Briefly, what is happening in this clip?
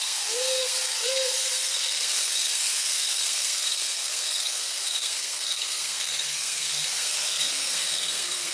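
Night forest ambience.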